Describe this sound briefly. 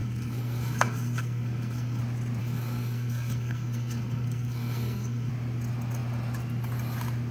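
Scissors snipping through paper in scattered short cuts, faint beneath a steady low hum.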